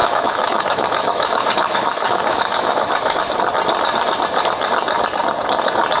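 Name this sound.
almonds in bowl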